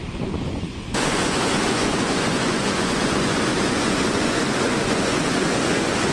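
Ocean surf breaking on a beach with wind on the microphone: a steady, even wash of noise that turns louder and fuller about half a second in and then holds.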